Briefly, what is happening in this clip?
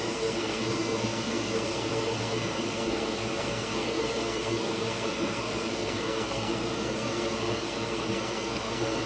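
Hot air rework station blowing steadily, a continuous hiss with a faint hum, while capacitors are reflowed into place in flux.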